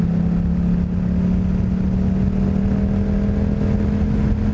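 Yamaha FZ-07's 689 cc parallel-twin engine through a Two Brothers full exhaust, pulling under gentle acceleration, its pitch creeping slowly upward. A low wind rumble on the microphone runs beneath it.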